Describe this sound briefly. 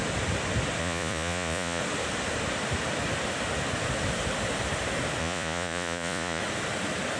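Floodwater rushing over a waterfall and weir, a steady noise of churning white water.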